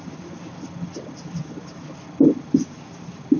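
Marker pen writing on a whiteboard: faint strokes, with three short louder ones in the second half.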